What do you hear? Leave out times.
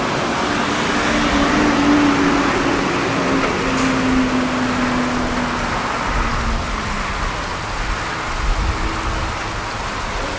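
City traffic noise from nearby roads, a steady rumbling hiss.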